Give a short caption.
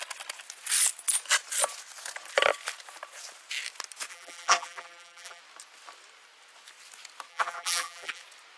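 Irregular metallic clicks and clinks of tool work as a car is raised on a hydraulic floor jack and a wrench is set on the front wheel's bolts.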